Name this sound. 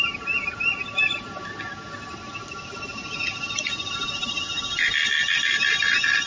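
anhinga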